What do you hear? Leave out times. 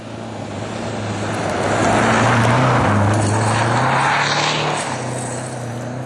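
Renault 5 GT Turbo rally car, with a turbocharged 1.4-litre four-cylinder, driven hard along the stage.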